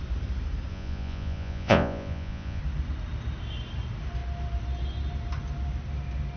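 A steady low rumble, broken about one and a half seconds in by one sharp, loud knock that rings briefly, with a faint steady tone in the second half.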